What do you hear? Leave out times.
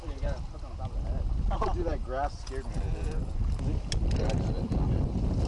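Wind buffeting an action camera's microphone.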